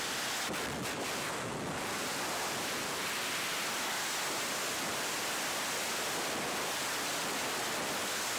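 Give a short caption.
Freefall wind rushing over the microphone during a tandem skydive: a loud, steady blast of noise.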